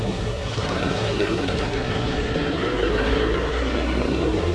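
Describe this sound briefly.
Suzuki V-Strom 650 XT's 645 cc V-twin engine running steadily while riding a dirt farm track, its note shifting a little up and down with the throttle.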